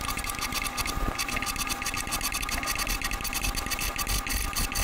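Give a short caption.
Metal file rasping along the overhanging ends of new guitar fret wire, dressing them flush with the fingerboard edge in a rapid run of back-and-forth strokes.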